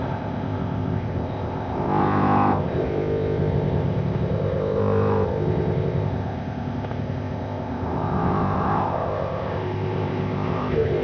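Yamaha MT-07's parallel-twin engine through a Danmoto aftermarket exhaust, heard from onboard while riding, rising and falling in pitch as the throttle is rolled on and off through bends. There is a sharp climb and a sudden drop a little under three seconds in, and two more swells later on.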